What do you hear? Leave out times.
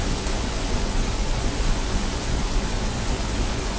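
Steady hiss of an open microphone's background noise with a faint low hum, and a single brief click late on.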